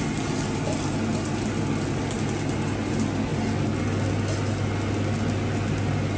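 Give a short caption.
Hot fat and garlic sizzling in a frying pan just used to sear steak, a steady even sizzle as the garlic is pushed around with tongs. A low steady hum runs underneath.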